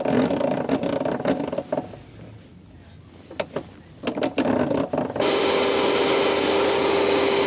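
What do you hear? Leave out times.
Wood knocked and slid across a table saw's metal top, with a few sharp clicks.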